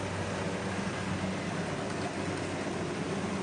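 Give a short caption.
Kubota DC70 combine harvester's diesel engine running steadily under load while it cuts and threshes rice, an even drone with no change in speed. Faint high tones come and go over it.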